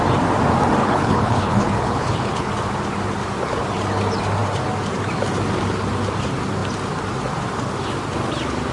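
Garden ambience: a steady background hum with short, high bird calls and small ticks scattered throughout.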